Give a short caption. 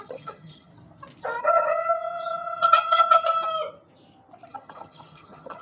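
Chickens clucking while they feed.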